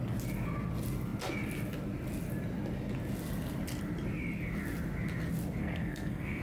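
A hand mixing rice with curry on a stainless steel plate: soft squishing, with a few sharp clicks of fingers against the metal, the strongest about a second in, over a steady low hum.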